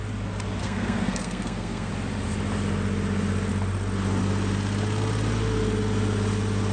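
An engine idling steadily: a low, even hum that holds one pitch throughout.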